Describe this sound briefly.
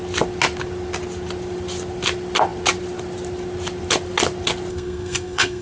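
A tarot deck shuffled by hand.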